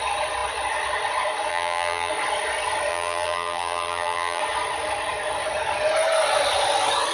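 Steady static hiss from a handheld FM transceiver's speaker with the squelch open on a weak satellite downlink, growing a little louder near the end.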